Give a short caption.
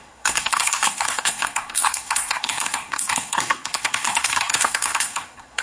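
Continuous fast typing on a Royal Kludge RK G68 mechanical keyboard with clicky Gateron Blue switches: a dense run of sharp key clicks, broken by several short pauses.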